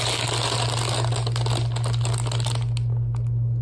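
Foil snack bag crinkling as it is handled, dying down after about two and a half seconds, over a steady low hum.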